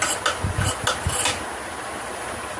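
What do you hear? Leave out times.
Tailor's shears snipping through cotton cloth along a curved cutting line, a run of irregular sharp clicks.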